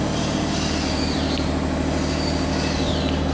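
Steady low mechanical hum with an even hiss, the constant background of a machine running in the workshop; a faint high whistle falls in pitch a few times.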